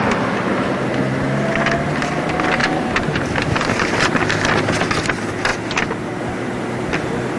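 Street traffic with a car engine running, a steady hum under scattered sharp clicks and ticks.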